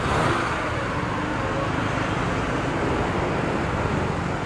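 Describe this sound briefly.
Yamaha Aerox 155 scooter riding slowly through congested city traffic: a steady mix of the scooter's engine and the surrounding traffic.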